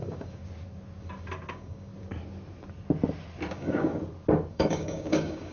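A wire cooling rack and plates being handled and set down on a kitchen counter and cake pan: scattered light clinks, one sharp clatter a little under four and a half seconds in that is the loudest sound, then a few lighter knocks.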